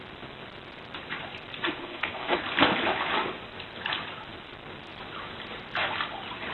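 Water sloshing and splashing in a plastic kiddie pool as a dog wades through it, in a few short bursts, the busiest about two and a half seconds in, over a steady background hiss.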